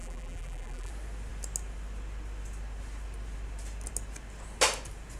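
A few faint clicks from a computer mouse and keyboard, with one louder, sharp click near the end, over a steady low hum.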